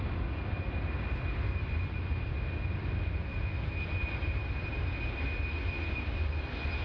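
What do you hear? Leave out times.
Four Pratt & Whitney F117 turbofan engines of a Boeing C-17A Globemaster III at takeoff thrust during the takeoff roll: a loud, steady high whine over a deep rumble.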